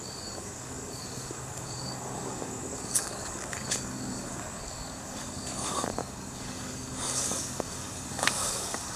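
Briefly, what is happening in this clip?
Insects calling steadily and faintly: a continuous high buzz and a lower chirp that repeats at an even pace. Footsteps on a concrete sidewalk and scattered sharp clicks come through above them.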